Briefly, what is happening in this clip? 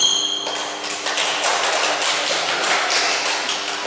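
Badminton shoes squeaking sharply on an indoor court floor, with racket hits.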